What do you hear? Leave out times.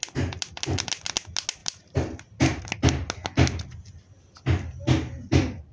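Plastic surprise-egg candy package handled and its printed wrapper peeled back from the shell.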